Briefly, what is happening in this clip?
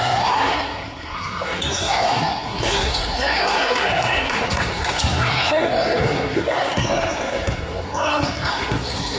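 A basketball dribbling and bouncing on a hardwood gym floor, under steady shouting and chatter from players, coaches and spectators, all echoing in a large gym.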